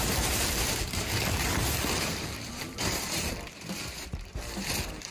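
Thin plastic wrapping crinkling and rustling as hands pull it off the pet feeder, loudest in the first few seconds and fading toward the end.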